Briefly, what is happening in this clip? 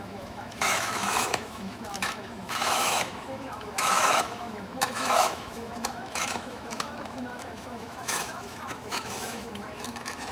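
Snow shovel blade scraping over snow in a series of short, irregular drags as a dog tugs it along by the handle.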